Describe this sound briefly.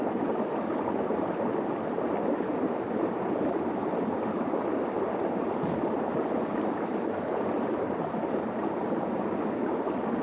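Shallow stream running over a flat rock bed in a steady rush.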